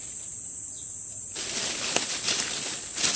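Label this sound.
dry leaves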